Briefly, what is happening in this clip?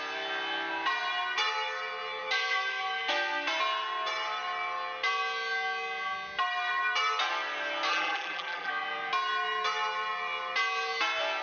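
Five Ambrosian-mounted church bells cast by A. Bianchi, a ring in D-sharp (Re#3), swinging full circle together in a distesa, their strokes tumbling over one another in a continuous peal. The full peal is the call to the vigil (pre-festive) Mass.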